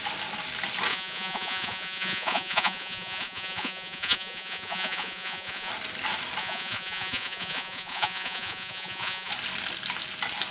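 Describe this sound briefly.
Macaroni sizzling in a frying pan as it is stir-fried with ketchup, a spatula scraping and clicking against the pan as it is stirred.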